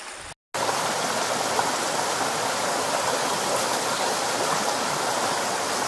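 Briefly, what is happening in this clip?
River water rushing over rocks in shallow rapids, a steady hiss.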